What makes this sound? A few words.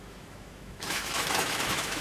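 plastic bag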